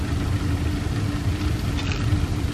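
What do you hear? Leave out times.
Steady low rumble with a constant low hum running through it.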